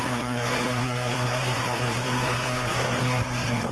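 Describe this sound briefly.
Octocopter's electric motors and propellers droning steadily, heard from on board, the pitch drifting slightly as the throttle changes.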